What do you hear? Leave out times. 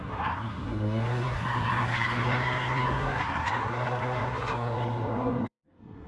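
Drift cars sliding sideways, engines held high in the revs with the pitch wavering as the throttle is worked, over the hiss and squeal of the tyres. The sound comes in several short pieces, each cutting out abruptly and fading back in.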